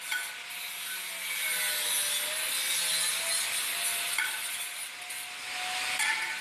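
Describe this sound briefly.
Handheld electric angle grinder cutting into stainless steel railing pipe: a harsh, continuous metal-grinding screech over the motor's whine. The whine sags in pitch as the disc bites and climbs back as it eases off.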